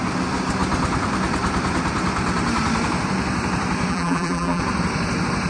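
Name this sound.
excavator engine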